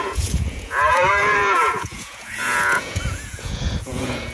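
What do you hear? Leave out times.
Red deer stag roaring.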